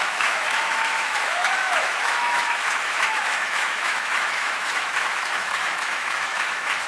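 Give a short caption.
A large auditorium audience giving a standing ovation: sustained, dense applause.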